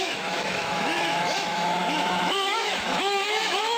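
Several small nitro R/C car engines revving up and down as the cars lap the track. Quick rising and falling sweeps in pitch overlap one another, over a steadier drone.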